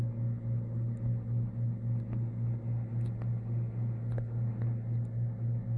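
Peke-face Persian cat purring steadily, a low pulsing rumble, with a few faint clicks.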